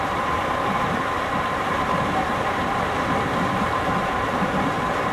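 Kalamazoo metal-cutting bandsaw running steadily under power, its blade working through metal stock with coolant flowing, giving a steady whine over a constant grinding noise.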